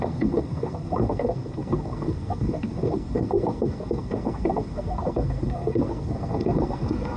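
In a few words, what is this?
water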